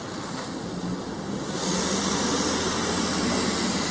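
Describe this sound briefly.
Heavy truck diesel engines running slowly over a rough dirt road.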